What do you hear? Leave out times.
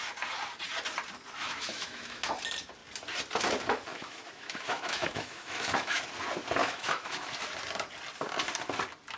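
Paper envelope and papers being handled on a counter.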